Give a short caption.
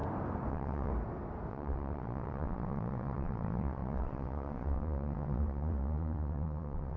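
Street traffic noise: a steady wash of passing vehicles.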